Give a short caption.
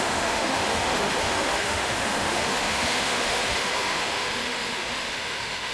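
ED4M DC electric multiple unit passing at speed.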